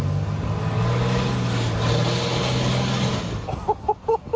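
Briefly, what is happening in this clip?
Cummins inline-six turbo-diesel in a pickup, just deleted and tuned, revved hard and very loud.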